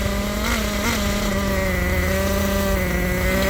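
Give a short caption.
Kyosho Inferno ST 1/8-scale RC truggy's two-stroke nitro glow engine running at idle, a steady buzz with small brief rises and dips in pitch. The engine is new and not yet broken in, still stiff.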